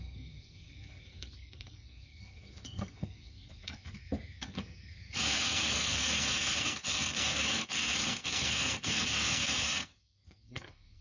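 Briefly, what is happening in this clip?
Light metallic clicks and taps from handling small parts.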